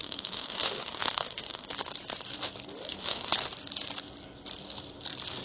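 Plastic packaging crinkling and crackling in irregular bursts as it is handled and pulled open by hand.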